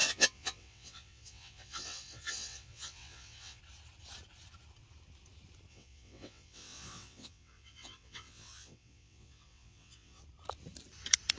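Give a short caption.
Clicks, knocks and scrapes of a portable camping gas stove being handled and fitted to a gas canister.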